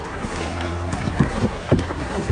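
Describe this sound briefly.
Kayak paddle strokes dipping and splashing in the water in quick succession, over a steady low rumble of wind on the microphone.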